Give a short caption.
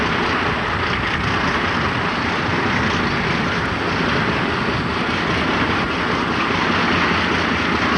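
Diesel road-switcher locomotives hauling a freight train past, their engines and wheels making steady noise throughout.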